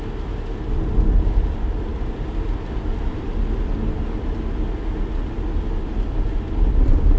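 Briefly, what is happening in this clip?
Car cabin rumble while driving, steady and low.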